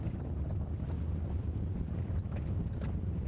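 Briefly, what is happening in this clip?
Vehicle engine and road noise heard from inside the cab while driving: a steady low drone with a rushing hiss over it.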